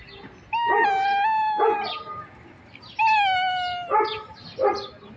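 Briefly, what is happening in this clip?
Tabby-and-white domestic cat meowing to beg for food: two long, drawn-out meows that fall slightly in pitch.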